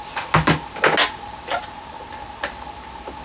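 Plastic CB radio case handled and turned over while being opened: a few short, sharp clicks and taps, the two sharpest near the end, over a faint steady hum.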